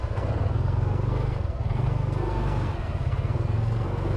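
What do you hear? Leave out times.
Motorcycle engine running as the bike rides slowly and pulls in to park.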